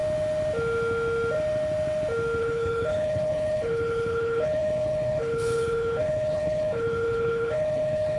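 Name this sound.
crossing siren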